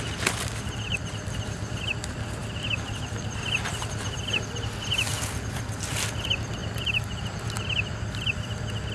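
A night-calling insect chirping steadily, each chirp a short high-pitched trill of a few quick pulses, repeating a little more than once a second. Over it come rustling and crackling of dry leaves and a plastic sack being handled.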